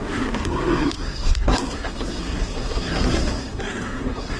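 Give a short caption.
Mountain bike riding down a dirt forest singletrack: tyres rolling over the trail, with frequent short knocks and rattles from the bike over bumps and a steady low rumble.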